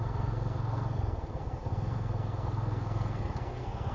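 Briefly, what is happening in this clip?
Motorcycle engine running while riding, a steady low note that dips and picks up again a few times as the throttle changes.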